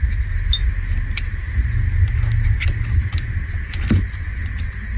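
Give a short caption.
Light, scattered clicks and taps from an opened iPhone 13 Pro Max frame and its new battery being handled and pressed into place, over a low steady hum.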